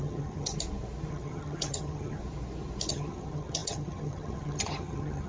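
Computer mouse clicking faintly, about five clicks roughly a second apart, each a quick double tick of button press and release, while clicking through a video player's settings menus.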